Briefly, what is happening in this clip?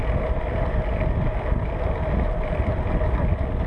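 Wind rushing over the microphone of a bicycle-mounted camera as the bike rolls along a road: a loud, steady, unbroken rumble.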